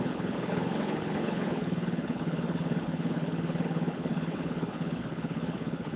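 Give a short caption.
Air-cooled motorcycle engine, fitted to a tractor, starting.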